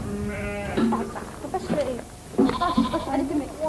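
A mixed flock of sheep and goats bleating: one long, steady bleat at the start, then more calls a couple of seconds later.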